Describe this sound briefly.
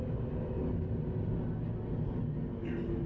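Tram running between stops, heard from inside the car: a steady rumble of wheels on rails with electric drive tones that slowly drift in pitch.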